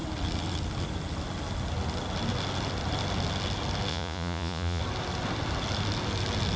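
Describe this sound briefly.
DJI Phantom quadcopter drone humming steadily in flight.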